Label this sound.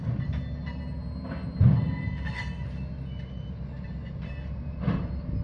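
tie plates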